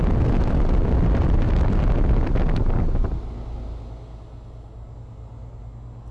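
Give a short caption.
2004 Goodman 10 SEER heat pump outdoor unit running steadily, with its coil no longer frozen after a defrost cycle.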